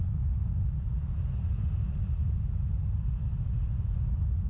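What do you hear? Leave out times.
Wind buffeting the camera microphone in paraglider flight: a loud, steady low rumble with no let-up.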